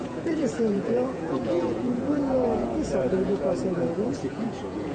Orvieto, chiacchiere di fronte al duomo
Sundown gives the facade of Orvieto dome its final splendour. People get together at aperetivo time to chatter and look at this bewildering beauty.